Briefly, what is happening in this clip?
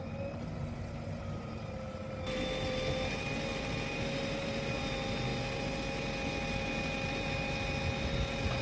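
JCB 3DX backhoe loader's diesel engine running as it digs and loads, with a strong low rumble in the first part and a steady high whine later on. The engine sound shifts abruptly several times.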